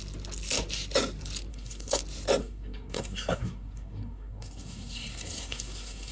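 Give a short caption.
A knife chops leaves on a wooden board in a few sharp strokes.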